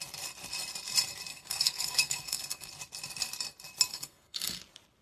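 Small metal charms and beads being stirred and rattled by hand in a glass bowl, a steady jangle of clinks, followed by one louder clatter about four and a half seconds in as a handful is tossed out onto the table.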